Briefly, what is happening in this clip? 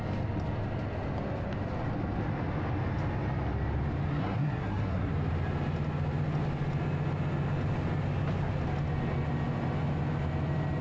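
Scania L94UB single-decker bus's five-cylinder diesel engine and ZF automatic gearbox running under way, heard from inside the passenger saloon.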